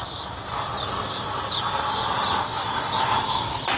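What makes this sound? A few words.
bird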